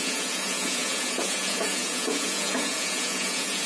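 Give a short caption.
A steel spoon scraping and tapping lightly on a steel plate a few times as coconut powder is pushed off it into a bowl of yogurt, over a steady background hiss.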